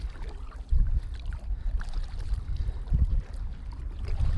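Wind buffeting the microphone in uneven gusts as a kayak is paddled, with faint paddle splashes and knocks.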